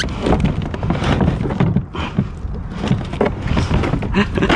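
Irregular knocks, clunks and rattles of a Hobie kayak's mesh seat and its frame being pushed and shifted by hand on the hull.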